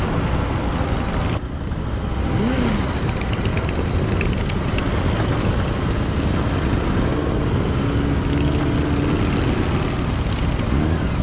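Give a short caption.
Aprilia RS 125 motorcycle being ridden in traffic, its small single-cylinder engine running under a steady rush of wind and road noise on the camera's microphone.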